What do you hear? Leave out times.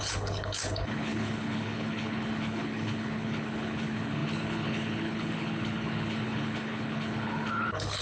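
Crispy fried potato sticks crackling and crunching as they are handled by hand.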